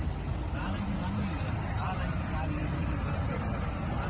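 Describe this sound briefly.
4x4 jeep engine running steadily with rumble and rattle from a rough gravel mountain track, heard from inside the cab.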